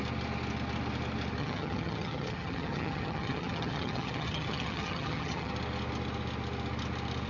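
Husqvarna riding lawn mower's engine running steadily, heard from the driver's seat.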